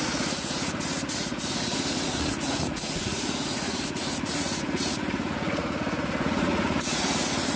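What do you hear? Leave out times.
Paint being sprayed onto a motorcycle wheel: a steady hiss of spraying.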